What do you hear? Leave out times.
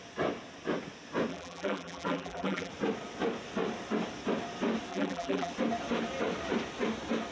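Narrow-gauge steam tank locomotive pulling away with its train.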